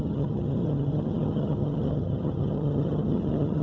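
Steady engine and road noise heard inside the cabin of a car driving slowly, a low even rumble.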